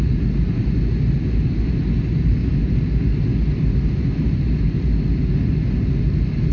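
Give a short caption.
Steady low rumble of jet airliner cabin noise, engines and rushing air heard from inside the cabin.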